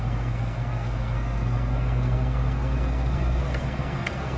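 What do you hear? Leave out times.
Engine and road noise heard inside a vehicle's cabin while driving, the engine's drone swelling and easing several times with the throttle.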